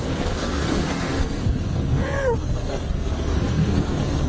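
Jet ski running at speed over open sea: a steady engine drone under wind buffeting the microphone and the rush of spray from the wake.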